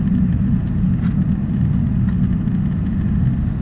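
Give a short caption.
Steady low rumble of a jet airliner's cabin in flight, engine drone and airflow noise heard from a window seat.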